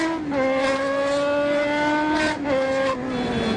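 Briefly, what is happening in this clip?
Motorcycle engine accelerating hard through the gears.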